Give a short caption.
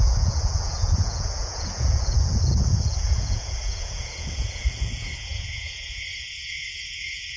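Steady, pulsing, high-pitched insect chorus.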